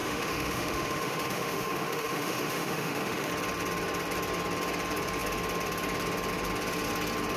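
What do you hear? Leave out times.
Film projector running: a steady, rapid mechanical clatter with a constant hum.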